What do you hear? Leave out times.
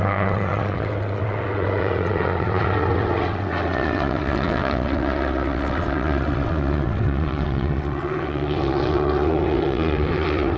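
A Consolidated PBY-5A Catalina's two Pratt & Whitney R-1830-92 radial engines and propellers drone steadily in a low flypast.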